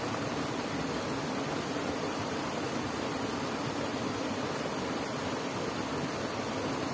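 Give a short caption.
Small creek waterfall: the steady rush of falling and flowing water.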